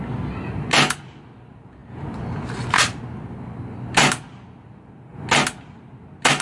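Gas blowback airsoft pistol firing five single shots, each a sharp crack with the slide cycling, about one to two seconds apart.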